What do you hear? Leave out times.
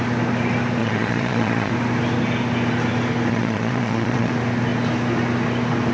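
Steady low hum with an even background hiss, unchanging throughout: a constant machine or electrical drone, with no other events.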